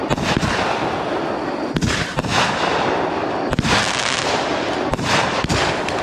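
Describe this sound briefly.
Ground-launched fireworks firing a long string of shots.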